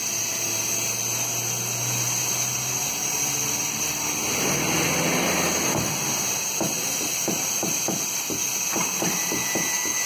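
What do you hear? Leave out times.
Steam shrink tunnel hissing steadily from its steam generator.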